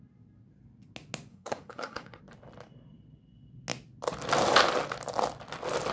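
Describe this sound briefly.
Short pieces of Doms white dustless chalk clattering and crunching against each other as hands dig through and squeeze a basin full of them, in three longer crunchy spells. Between the spells come single sharp cracks of chalk sticks snapping.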